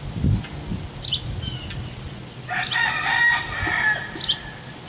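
A rooster crowing once, about three seconds in, for over a second. Short high bird chirps come three times, and there is a low thump about half a second in.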